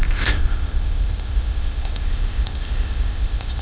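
Computer mouse button clicks: one sharp click about half a second in, then a few fainter ticks, over a steady low hum.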